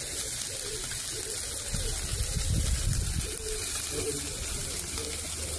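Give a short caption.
Meat sizzling on a charcoal grill grate: a steady hiss with a few sharp crackling pops.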